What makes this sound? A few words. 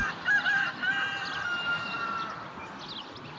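rooster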